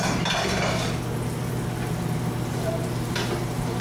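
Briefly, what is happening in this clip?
Vegetables being turned with tongs in a frying pan on a gas range.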